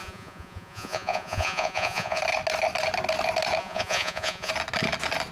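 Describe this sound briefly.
OE Lido OG hand coffee grinder's parts being screwed together by hand: a few clicks.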